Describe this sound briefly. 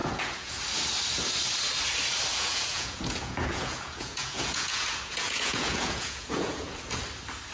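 Cardboard shipping crate walls being lifted off a side-by-side and moved.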